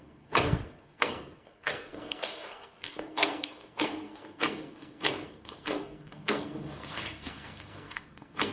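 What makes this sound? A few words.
slime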